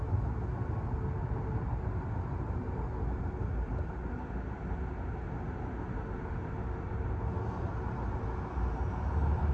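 Train in motion heard from inside the car: a steady rumble of wheels on the track with a faint steady hum, growing a little louder near the end.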